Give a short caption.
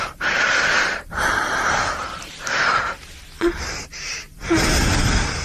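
A person breathing heavily.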